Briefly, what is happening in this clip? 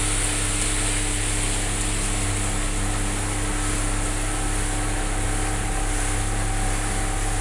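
Steady drone of a Hewescraft Sea Runner aluminum boat's motor running at an even speed, with water rushing past the hull.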